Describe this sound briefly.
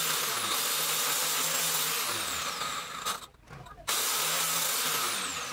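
Angle grinder on a homemade cutting slider cutting through thick metal plate: a steady grinding hiss under a very high whine that drops in pitch a few times.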